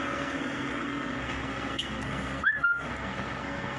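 Diesel engine of a loaded sugarcane truck running steadily as it drives slowly over a railway level crossing. About two and a half seconds in there is a brief loud high chirp that rises and then holds for a moment.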